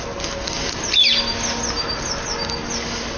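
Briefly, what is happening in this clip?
A songbird calling.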